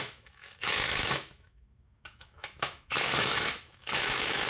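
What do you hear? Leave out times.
Power tool run in short bursts, driving the threaded rods of a coil spring compressor to compress a strut spring.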